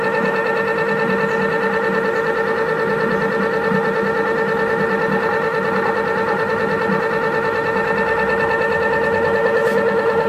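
Steady high-pitched electrical whine with a fast, faint pulsing, holding one pitch throughout: the coil drive of a homemade steel flywheel generator keeping the wheel spinning at constant speed.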